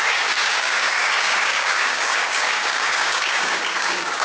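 Audience applauding, a steady crackle of many hands clapping that tails off near the end.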